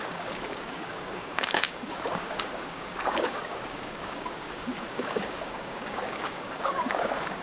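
Water flowing steadily, broken by a few short splashes, the loudest about one and a half seconds in.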